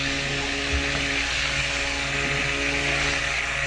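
Handheld stick blender running steadily in a jug of used cooking oil and lye solution, mixing the raw soap batter toward trace.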